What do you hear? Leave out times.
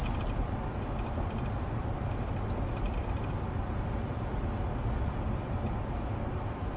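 Road and engine noise heard inside a moving SUV's cabin: a steady low rumble.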